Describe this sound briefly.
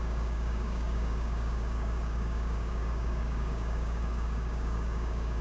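Car engine idling steadily, a low hum heard from inside the stationary car's cabin.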